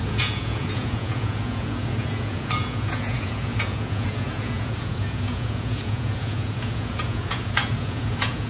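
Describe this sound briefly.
Food sizzling on a flat steel teppanyaki griddle while two metal spatulas scrape and chop through it. Frequent sharp clicks of spatula on steel sound over a steady low hum.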